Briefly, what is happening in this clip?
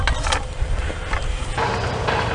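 Hand auger being turned down into soil: quiet scraping and scattered clicks as the bucket cuts into the ground.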